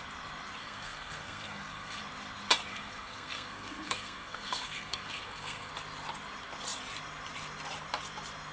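Metal spoon stirring a chickpea-flour batter in a steel bowl, with irregular clinks of the spoon against the bowl's side.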